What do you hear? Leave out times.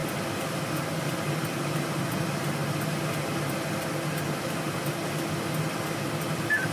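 Steady low hum inside a stationary vehicle's cabin.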